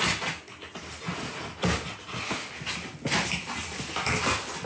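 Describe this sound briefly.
Cardboard packaging scraping and rustling as an inner box is slid up out of its outer box.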